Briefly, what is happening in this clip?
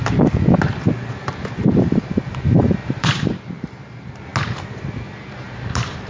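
Soccer ball touches and footsteps on asphalt.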